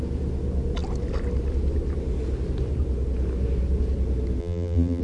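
Wind buffeting the camera microphone: a steady low rumble, with a few faint clicks about a second in.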